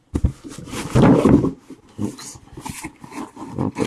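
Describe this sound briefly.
Cardboard shipping case being opened by hand: packing tape tearing.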